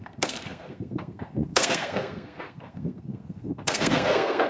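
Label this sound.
rifle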